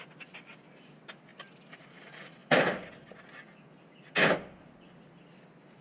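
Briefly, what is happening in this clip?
Pieces of scrap thrown and set onto a steel mesh-sided utility trailer: three loud clanks with a short ring.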